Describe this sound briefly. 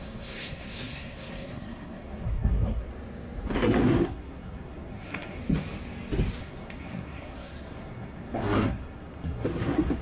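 Scattered knocks, bumps and rustles of gear being handled on the floor of an ice-fishing house, over a steady low hum.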